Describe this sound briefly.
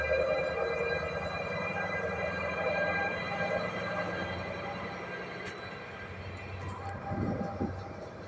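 ÖBB Class 2016 diesel-electric locomotive pulling away with a freight train of loaded stake wagons.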